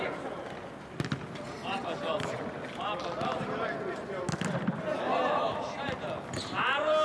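Footballers shouting on an indoor pitch, with sharp thuds of the ball being kicked, one about a second in and another just before the middle. A long, loud shout near the end.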